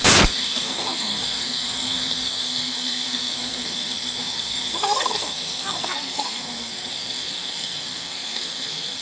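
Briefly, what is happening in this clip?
Steady background hiss.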